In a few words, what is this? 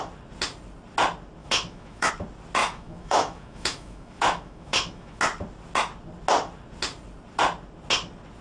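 clapping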